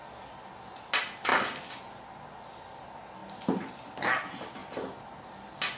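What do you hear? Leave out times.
Vinyl electrical tape being pulled off its roll and wrapped around a spliced wire, in short scattered rips, with small clicks and rustles of wires being handled.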